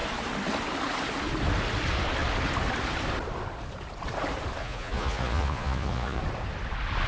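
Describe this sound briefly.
Wind buffeting the microphone over the rush and splash of choppy sea water along the hulls of a Windrider 17 trimaran under sail.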